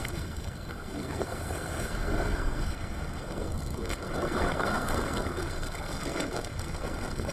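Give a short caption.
A chum ladle scraping and scooping wet chum.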